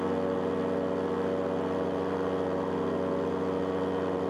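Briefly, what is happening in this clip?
Paramotor engine and propeller running steadily in flight, with a constant drone.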